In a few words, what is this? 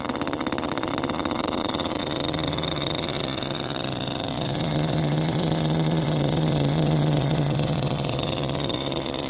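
model engine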